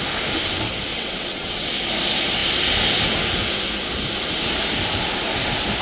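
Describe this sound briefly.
Narrow-gauge steam locomotive letting off steam.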